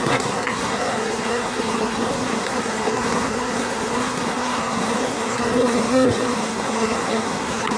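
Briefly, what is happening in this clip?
A large swarm of honeybees buzzing in a steady, continuous hum as it flies around and moves into a wooden hive box, with a few short clicks scattered through.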